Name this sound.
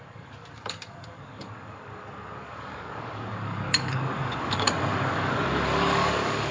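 metal parts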